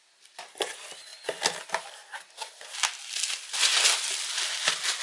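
Packing tape on a cardboard box being slit with a box cutter and pulled open, a few sharp scratching rips in the first two seconds. Then a dense crinkling rustle of bubble wrap as a book is unwrapped.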